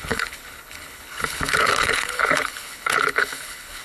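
Water spray splashing and slapping against an inflatable banana boat towed at speed over chop, in three sudden bursts, the loudest about two seconds in.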